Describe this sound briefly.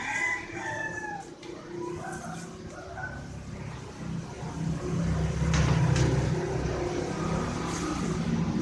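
Squeaky rubber chicken toy squealing as a puppy bites and chews it.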